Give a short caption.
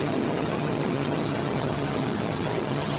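Outdoor ambience: a steady low background rumble.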